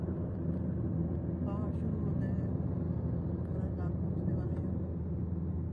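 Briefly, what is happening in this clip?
Steady rumble of engine and tyres inside a moving car's cabin at cruising speed.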